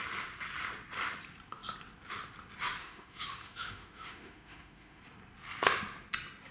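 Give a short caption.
Chewing and crunching a big bite of frozen cola-flavoured ice, heard close up.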